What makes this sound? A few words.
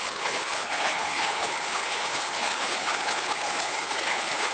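motorcycle engine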